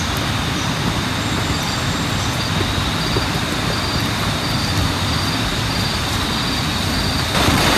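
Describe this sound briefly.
Tropical forest insects buzzing in a steady high drone.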